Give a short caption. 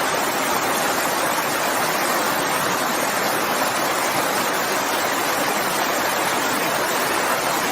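Stream water running over rocks, a steady rushing.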